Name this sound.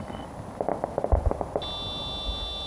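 quadcopter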